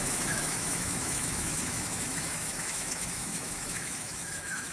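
Steady rain falling at the tail end of a thunderstorm, gradually getting quieter.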